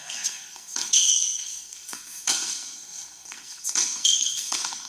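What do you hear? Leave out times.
A tennis serve and rally: sharp hits of the ball on racket strings.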